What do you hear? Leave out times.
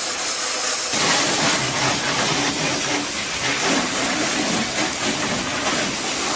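Pressure washer spraying water against the inside of a livestock trailer.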